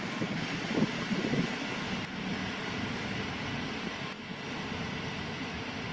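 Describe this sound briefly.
Electric-hauled train of Intercity passenger coaches pulling out and rolling past: a steady rumble of wheels on rail, fading gradually as the last coach moves away.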